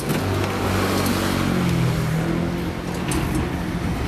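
A motor vehicle engine running, its pitch rising a little about one and a half seconds in, with a few sharp clicks over it.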